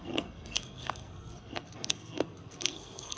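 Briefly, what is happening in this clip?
Close-up crunching and chewing of broken fired-clay diya pieces: sharp, irregular cracks as the brittle clay is bitten and ground between the teeth.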